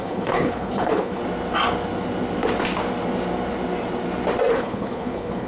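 A few scattered light knocks and bumps, the loudest about two-thirds of the way through, over a faint steady hum.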